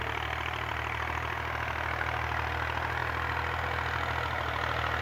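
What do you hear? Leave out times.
Distant tractor engine running steadily, heard as a low hum.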